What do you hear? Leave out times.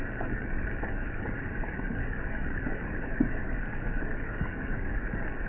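Rain falling into a swimming pool: a steady, muffled wash of water noise with scattered soft drop sounds.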